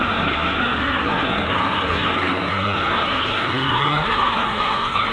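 A road vehicle's engine running hard at speed, mixed with loud road and wind rush from a camera mounted close to the tarmac. The engine pitch climbs for about a second, then drops sharply just before four and a half seconds in.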